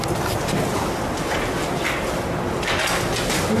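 Steady background hiss with a few faint, short scuffs, the clearest about three seconds in.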